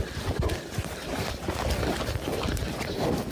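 Two yaks fighting head to head, with irregular dull thuds and scuffing of hooves and heavy bodies on the turf. The loudest thump comes about half a second in.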